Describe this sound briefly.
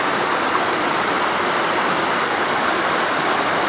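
Mountain stream and a small waterfall rushing: a steady, even noise of falling and running water.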